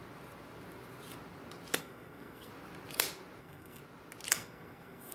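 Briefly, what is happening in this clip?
Tarot cards being handled and laid on a table.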